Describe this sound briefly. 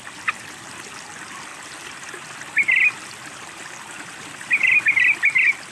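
Yellow-vented bulbul (trucukan) calling.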